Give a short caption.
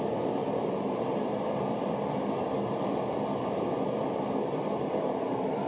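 Homemade propane burner firing a DIY foundry furnace at full gas flow: a steady, even rumble of burning gas with no break.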